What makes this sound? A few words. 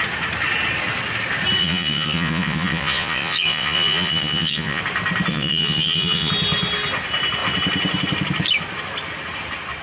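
traffic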